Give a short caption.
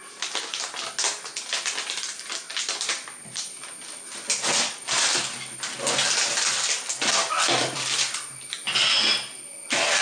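Plastic packaging crinkling and rustling as hands handle and shuffle small bagged switches and socket modules.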